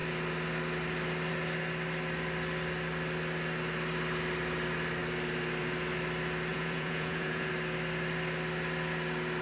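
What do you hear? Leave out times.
Fishing boat's inboard engine running steadily underway, a constant droning hum over a steady hiss.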